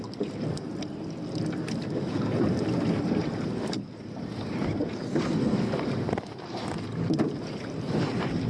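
Wet lobster-pot rope hauled hand over hand into a dinghy, rasping through rubber gloves and falling in coils onto the deck, with scattered knocks, the loudest a little before the end.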